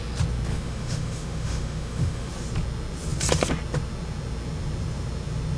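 Pen drawing on paper: a few faint short strokes, the loudest a longer stroke about halfway through.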